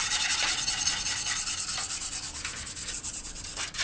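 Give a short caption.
A stiff brush scrubbing the wet, powder-coated rusty steel blade of a garden spade in a metal tray, a steady scrubbing noise in long stretches.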